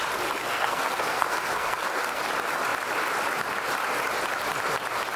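Applause: many hands clapping together in a dense, steady patter.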